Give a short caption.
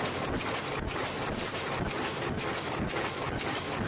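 NewTop FW125S paper bowl making machine running.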